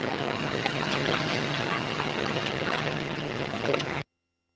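Pool water churning and splashing, with small drips and splashes over a steady rush; it cuts off abruptly about four seconds in.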